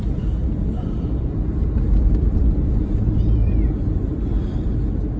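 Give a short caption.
Car driving along a road, heard from inside the cabin: steady low engine and tyre rumble.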